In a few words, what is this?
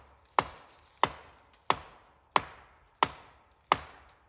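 tree knocking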